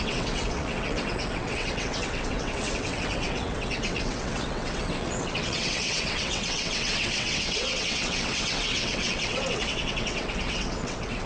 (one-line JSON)
{"title": "stromboli, ginostra - lots of birds in a tree", "date": "2009-10-20 18:30:00", "description": "early evening, lot of birds in a tree", "latitude": "38.79", "longitude": "15.19", "altitude": "46", "timezone": "Europe/Rome"}